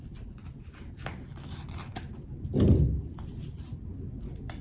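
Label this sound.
scissors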